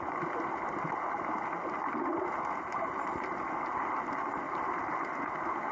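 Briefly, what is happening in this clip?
Underwater sound picked up by a snorkeler's camera.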